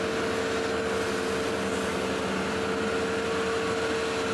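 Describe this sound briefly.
Excavator running, heard from inside the cab: a steady mechanical hum with one constant tone while the boom and bucket work a sand slope.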